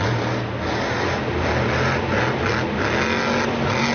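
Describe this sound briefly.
Monster truck supercharged V8 engines running hard, revs rising and falling several times.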